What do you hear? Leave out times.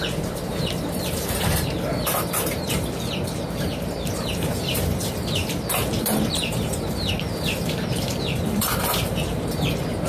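Chicks peeping over and over in short falling chirps, with a few sharp taps as their beaks peck at cheesecake on a foil paper plate.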